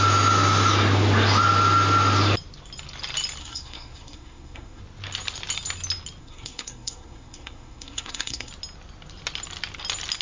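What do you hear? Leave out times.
Large flatbed printer running.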